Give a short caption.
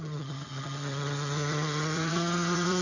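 Picco P3TT two-stroke nitro engine in an RC buggy idling steadily.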